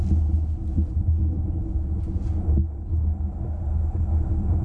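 Steady low rumble and hum of the spray booth's filtered exhaust fan running, with the booth's plastic sheeting rustling briefly as it is pushed aside.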